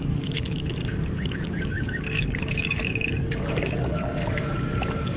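Spinning reel being cranked in with scattered clicks while a hooked fish splashes at the water's surface, over a steady low rumble. A brief high call sounds near the middle.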